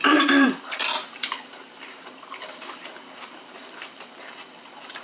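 Metal fork and spoon clinking and scraping against a bowl. The loudest sound is a sharp clink about half a second in, right after a brief scrape; after that there are only faint light taps.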